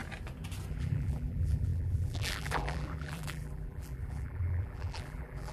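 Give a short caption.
Pages of a comic-book graphic novel being turned by hand: a series of short, crisp paper swishes spread unevenly.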